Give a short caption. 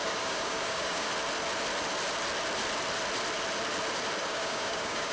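Engine of a railroad track motorcar (speeder) running steadily as the car travels along the rails: a constant loud drone with a steady hum on top.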